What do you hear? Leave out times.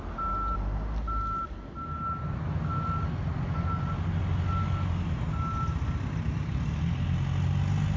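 Case backhoe's diesel engine running while it plows snow.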